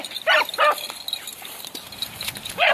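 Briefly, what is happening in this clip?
Hunting beagles giving short, sharp chop barks on a trail.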